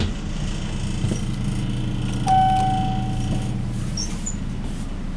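A single elevator chime about two and a half seconds in, a clear tone that starts sharply and fades over about a second, over a steady low hum.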